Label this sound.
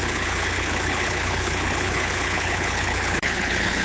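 tractor engine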